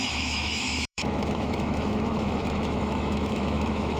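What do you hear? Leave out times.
Track machinery running with a steady engine drone and a high whine.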